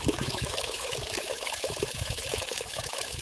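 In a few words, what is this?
pouring water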